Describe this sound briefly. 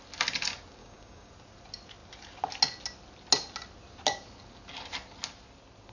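Old corroded coins clinking against each other and the wooden board as they are picked up and dropped into a glass jar of liquid. The clinks come in scattered groups, each with a short metallic ring.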